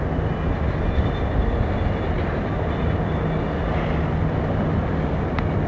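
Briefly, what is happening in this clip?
Outdoor city and harbour ambience heard from high above: a steady low hum of distant traffic and machinery over a broad noise wash.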